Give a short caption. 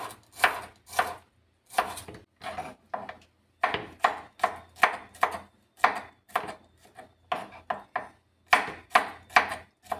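Kitchen knife slicing shallots, garlic and red chilies on a wooden cutting board: quick runs of sharp knocks of the blade on the board, broken by short pauses.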